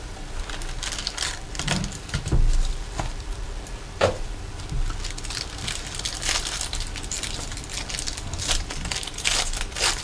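Foil wrapper of an Upper Deck Premier hockey card pack crinkling and being torn open by hand in a run of faint, irregular crackles and rips, with a soft thump about two and a half seconds in.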